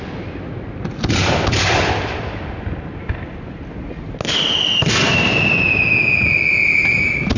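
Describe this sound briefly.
Aerial firework shells bursting, about ten sharp bangs at uneven intervals, each dying away in a long echoing tail. Some bangs come in quick pairs.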